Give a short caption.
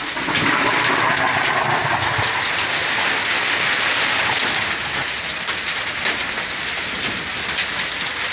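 Hailstorm: hailstones and heavy rain pelting down, a dense hiss scattered with sharp ticks of stones striking.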